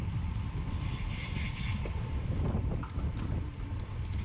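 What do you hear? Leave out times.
Wind buffeting the microphone of an action camera on a road bike riding at about 30 km/h: a loud, steady low rumble, with a few short sharp clicks and knocks from the bike.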